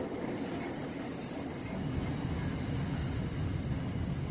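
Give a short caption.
Pacific National freight train passing close: the locomotive's diesel rumble and loaded container wagons rolling by, with wheels clattering on the rails and a faint high wheel squeal.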